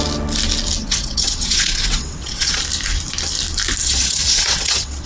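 Thin plastic wrapping handled and peeled open by hand: irregular crinkling and rustling, with two sharper crinkles about four and a half seconds in.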